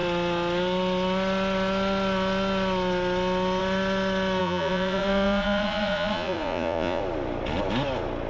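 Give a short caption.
Two-stroke chainsaw cutting into a Sitka spruce log.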